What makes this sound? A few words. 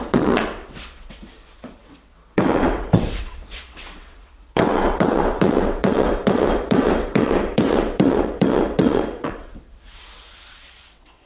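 mallet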